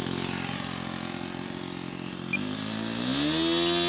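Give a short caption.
O.S. 70 four-stroke glow engine on a model airplane idling.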